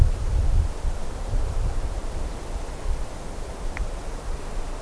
Gatter, GR 221
Gatter, Öffnen, Schließen, Wandern
17 July 2011